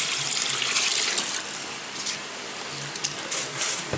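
Chicken broth poured from a plastic tub into a large aluminium stockpot of cornbread dressing, gushing and splashing into the dry mix, strongest in the first second or so and then easing as the mixture is stirred. A single knock near the end.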